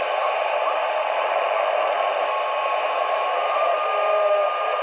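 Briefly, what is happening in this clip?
CRT SS 9900 CB radio's external speaker giving a steady, loud static hiss on channel 19 AM, with faint whistling tones in the noise. The long-distance station being received is fading into the noise.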